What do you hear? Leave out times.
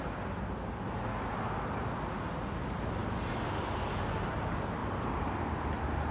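Steady city street traffic noise: cars running along a busy avenue.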